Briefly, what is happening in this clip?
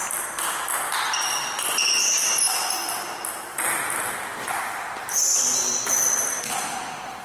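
Table tennis rallies: the ball clicking off the bats and bouncing on the Joola table in a quick, irregular run of sharp pings.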